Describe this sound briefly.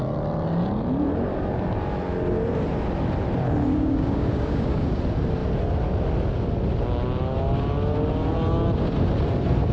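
Car engines accelerating and revving as a group of cars pulls out onto the road, the engine pitch climbing and dropping through gear changes.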